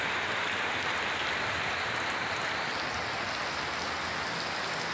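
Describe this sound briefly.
Heavy rain pouring steadily onto the surface of a pond, an even hiss that does not let up.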